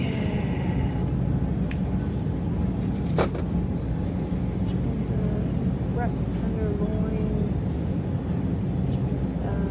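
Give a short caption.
Supermarket background sound: a steady low hum from the refrigerated meat display cases.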